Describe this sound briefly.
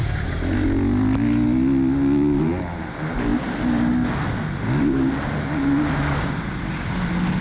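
Motocross dirt bike engine, heard close up from the rider's helmet camera, revving up and falling back over and over as the rider accelerates along the track and rolls off the throttle.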